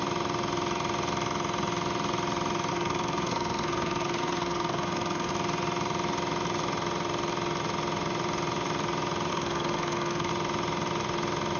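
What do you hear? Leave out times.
8mm film projector running during the film transfer: a steady mechanical hum with a few fixed tones over hiss, unchanging throughout. Regular 8mm film carries no sound, so the trains on screen are not heard.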